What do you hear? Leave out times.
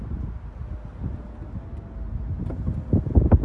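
BMW 430i (F33) convertible's folding hard-top opening and stowing into the boot.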